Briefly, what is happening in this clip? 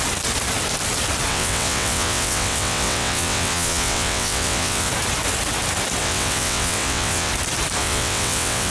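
Steady rain, an even hiss with many fine drop ticks throughout.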